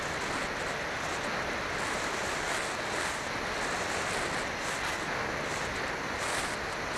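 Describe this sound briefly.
Steady rushing wind noise on the microphone of a camera flying high over a lake, even and unbroken throughout.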